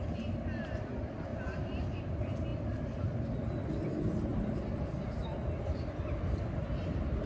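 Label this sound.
ambience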